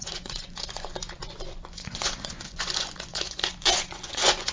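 Foil wrapper of a Panini Donruss basketball card pack crinkling and tearing as gloved hands pull it open: a quiet, continuous run of crackles.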